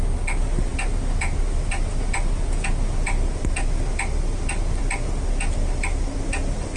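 Steady, evenly paced ticking, about two ticks a second, like a mechanical clock.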